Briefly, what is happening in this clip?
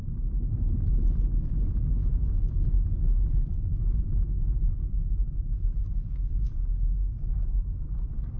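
Cabin sound of a BMW 218i Active Tourer, a 1.5-litre petrol with a seven-speed dual-clutch gearbox, driving at city speeds: a steady low rumble of engine and road noise.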